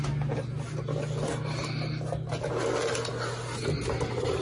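A cardboard box being opened by hand: a light tap about one and a half seconds in, then the flaps rustling and scraping as the lid is lifted, over a low steady hum.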